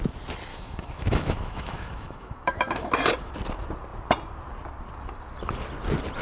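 Sealey TC960 manual tyre changer's steel bead-breaker lever being worked against a car tyre's sidewall, giving scattered, irregular metallic clanks and knocks. The tyre is still inflated to 36 psi, so the bead is not breaking.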